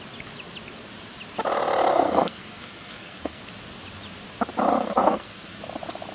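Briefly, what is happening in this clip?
Hens dust bathing in loose dirt.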